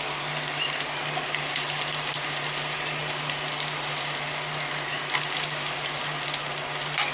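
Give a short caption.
Semolina-coated fish pieces deep-frying in hot oil in a steel pan.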